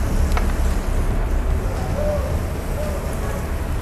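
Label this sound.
room noise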